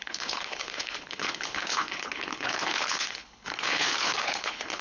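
Plastic vacuum storage bag crinkling and rustling as a filament spool is slid inside it, with a short pause a little past halfway and a louder stretch after it.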